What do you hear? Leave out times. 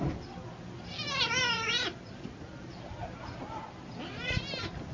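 A cat crying out in distress while a dog bites and shakes it: three high, wavering cries, the third one short.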